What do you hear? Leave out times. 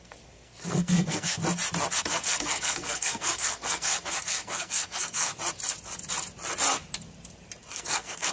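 Hand saw cutting through a bamboo pole.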